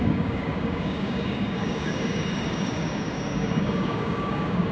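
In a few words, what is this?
train horn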